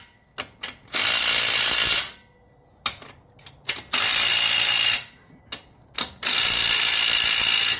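Cordless power tool running on a socket in short bursts of about a second, three times, with a brief end of a burst right at the start, run-ups and stops between. It is tightening the bolts on a rebuilt AAM 11.5 rear differential once the backlash has been set.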